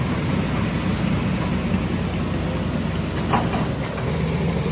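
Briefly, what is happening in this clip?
Diesel engines of tracked heavy equipment, excavators and a crawler bulldozer, running close by with a steady low drone that grows louder over the first part.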